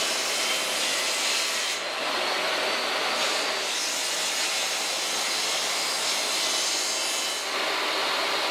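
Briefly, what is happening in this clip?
Portable jobsite table saw running and ripping a sheet of birch plywood into strips.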